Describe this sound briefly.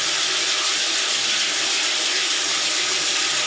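Electric drum drain-cleaning machine running steadily while its spring cable works in a blocked bathroom floor drain, over water from a hose splashing onto the tile floor. The combined sound is a loud, even hiss with a faint hum underneath.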